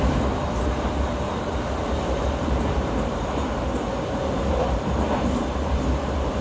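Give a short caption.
Electric commuter train running at speed, heard from inside the carriage: a steady rumble of wheels on rail with a few faint clicks.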